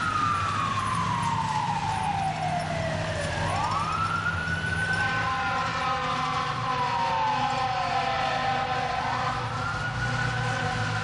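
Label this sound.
fire truck siren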